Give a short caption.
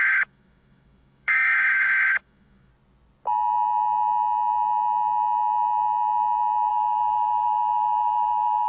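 Emergency broadcast alert tones.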